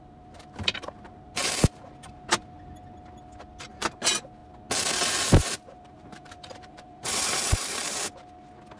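Welding arc struck twice in short bursts of about a second each, a harsh crackling hiss, as a round bar is tack-welded into a hole in a steel flat bar. Before them come a few sharp clicks and knocks of metal being handled and pressed into place, over a faint steady hum.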